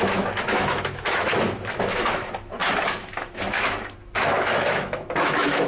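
Footsteps crunching over a rubbish-strewn floor, one long scrunch roughly every second at walking pace.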